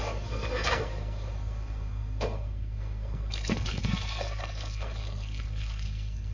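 Coconut water poured from a freshly opened green coconut into an aluminium pot holding octopus, trickling and splashing steadily from about halfway through. There is a brief burst of noise about half a second in.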